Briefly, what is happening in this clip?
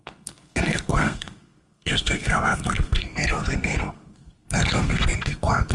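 A man whispering close to the microphone in short phrases with brief pauses.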